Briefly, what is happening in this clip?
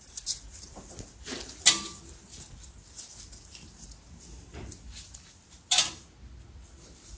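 Miniature bull terrier puppies moving about on brick paving: soft, scattered pattering and scuffing of small paws and claws.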